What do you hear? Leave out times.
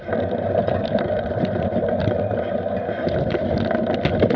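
Mountain bike ridden fast downhill over a bumpy dirt trail, heard on board: tyres rumbling on dirt and the bike rattling and clattering over roots and bumps, with many sharp knocks.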